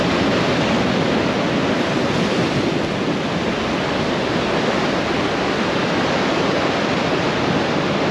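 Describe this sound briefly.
Ocean surf breaking and washing up a sandy beach: a steady rush of noise that swells slightly a few times.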